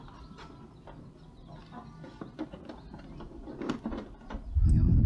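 Light plastic clicks and knocks as the ink-tank unit of an Epson L120 printer is handled and pressed into place against the printer body. Near the end a much louder low rumble comes in.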